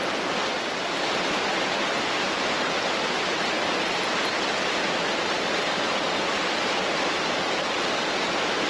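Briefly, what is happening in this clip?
A brook swollen with snowmelt and rain, rushing in a steady, loud wash of water.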